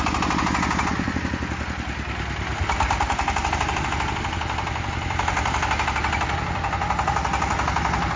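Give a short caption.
Single-cylinder diesel engine of a home-built mobile circular-saw vehicle running with a fast, even thumping while the vehicle is driven on a test run.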